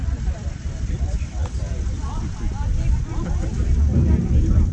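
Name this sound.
voices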